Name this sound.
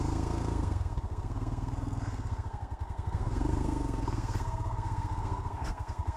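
motorcycle engine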